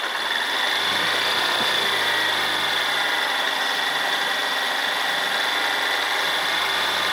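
Honda CG 160's single-cylinder four-stroke engine running steadily. It grows a little louder about half a second in and eases off near the end.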